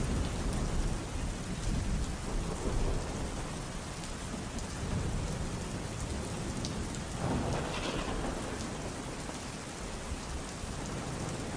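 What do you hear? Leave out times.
Heavy rain pouring steadily, with thunder.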